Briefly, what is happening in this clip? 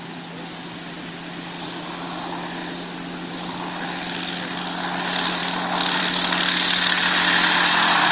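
Light sport aircraft's Rotax 912 flat-four engine and propeller running at full power on the takeoff roll and climb-out.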